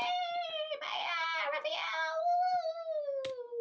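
Children's voices cheering with long drawn-out 'yay' shouts, the last one held and falling in pitch until it cuts off.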